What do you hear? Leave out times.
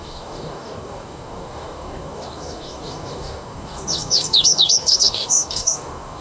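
Male lazuli bunting singing.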